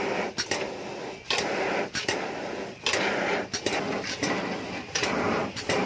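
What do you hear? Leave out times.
Charcoal forge fire blown by an air blower while a billhook blade heats in it: a steady whir with frequent irregular crackling pops from the burning charcoal.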